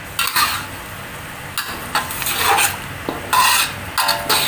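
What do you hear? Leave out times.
Metal spatula scraping and clinking against a stainless steel wok, stirring fried pork pieces through a thick sauce.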